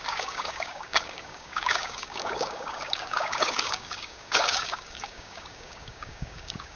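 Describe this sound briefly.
Shallow muddy water sloshing and splashing in irregular bursts as a person wades through it and churns it with the hands.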